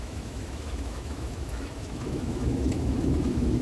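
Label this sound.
thunder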